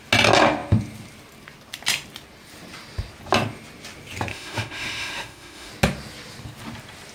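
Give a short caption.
Kitchen knife cutting raw chicken legs apart on a wooden cutting board: a string of sharp knocks of the blade on the board and short scrapes of cutting.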